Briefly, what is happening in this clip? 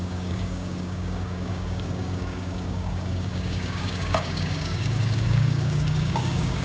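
Steel spoon stirring chicken-and-potato masala in a metal pot, with sharp clicks and scrapes of the spoon against the pot, while the masala sizzles in the pan.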